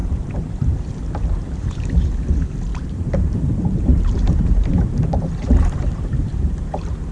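Wind buffeting the microphone as a rumble, with choppy sea water lapping and splashing against a kayak hull in scattered short slaps.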